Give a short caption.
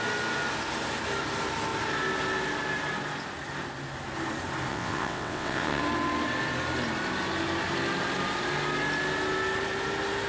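Farm tractor's diesel engine running under way, heard from inside the open cab. Its pitch rises and falls as the engine speeds up and slows.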